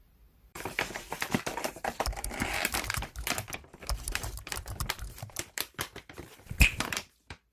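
A stand-up pouch of dog treats being handled and opened, its stiff packaging crinkling and crackling in quick irregular clicks. It starts about half a second in, has a sharp click near the end, and stops.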